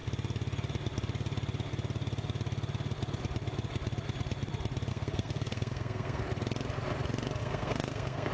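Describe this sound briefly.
Small petrol engine of a motorised drift trike running steadily with a fast, even chugging.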